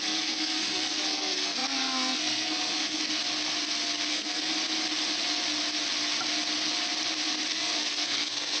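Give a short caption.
A wooden spoon stirs and scrapes steak and peppers around a cast-iron skillet.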